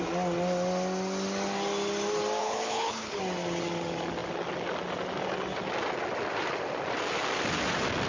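Car engine accelerating hard, revving up through a gear, then dropping in pitch at a gearshift about three seconds in and pulling on. Loud wind and road noise builds over the last couple of seconds.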